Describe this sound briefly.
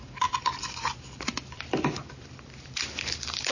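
Scattered short rustles and clicks of hands handling clay over a tray of slime.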